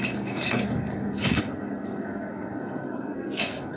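Wooden showcase cabinet being unlocked and its door opened: a run of small clicks and knocks over the first second and a half, ending in a sharper knock, then another sharp knock near the end.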